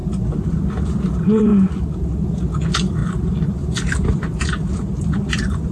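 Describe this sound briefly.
Close-up chewing and biting of pizza: many small wet mouth clicks and smacks through the whole stretch, over a steady low hum.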